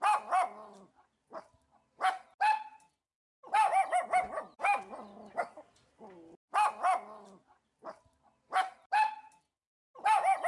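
Puppies barking: short, high-pitched yips that rise and fall in pitch, in clusters of two or three every second or two. A short, loud burst of noise comes right at the start.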